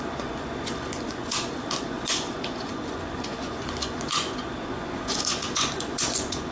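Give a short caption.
Snow crab leg shells cracking and snapping as they are broken apart by hand.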